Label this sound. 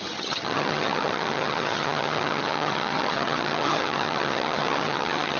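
stream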